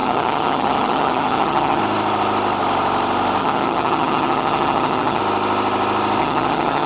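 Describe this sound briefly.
Engine of a rubber-tyred logging machine with a hydraulic grapple boom, running steadily near idle while the boom works a load of rocks. Its note dips briefly and recovers several times as the machine takes load.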